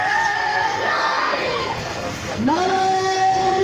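A crowd of marchers chanting protest slogans, voices holding long drawn-out notes, the longest in the second half.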